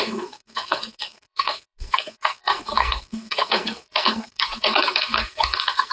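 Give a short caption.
Typing on a computer keyboard: faint keystrokes in quick runs, broken by short pauses.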